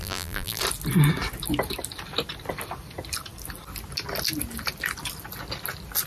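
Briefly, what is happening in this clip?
Close-miked chewing and lip-smacking of two people eating fish and rice: irregular wet mouth clicks, with a few louder smacks.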